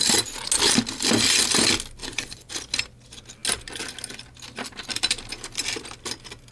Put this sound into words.
Sound effects > Human sounds and actions
I used a box of broken glass to mimic the sound of someone walking or shuffling through broken glass on a floor. Made in a studio setting
broken, glass, scramble, scrape, shuffle